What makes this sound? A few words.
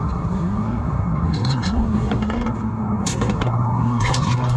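motor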